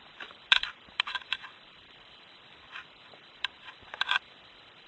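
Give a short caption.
Small sharp clicks of a metal RC body clip with a pull loop being handled and worked on a plastic body post, over steady hiss.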